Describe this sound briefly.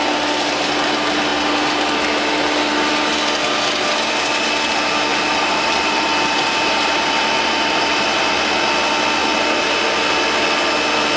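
9FQ-360 hammer-mill corn grinder running on its electric motor while grinding corn: a loud, steady whirring noise with several steady whining tones on top, unchanging throughout.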